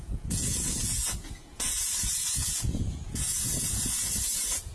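Electric arc welding on steel rebar, a loud crackling hiss in bursts of about a second that stop and restart four times as joints of the cage are welded.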